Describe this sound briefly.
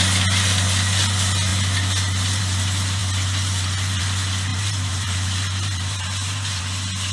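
John Deere 4250 tractor's six-cylinder diesel engine running steadily with a low drone under load as it pulls a chain harrow past and away, fading slowly as it goes.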